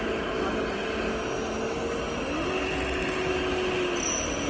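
Scale RC crawler's electric motor and gearbox whining as it crawls slowly over uneven ground. The pitch steps up about two and a half seconds in and drops back shortly after, following the throttle.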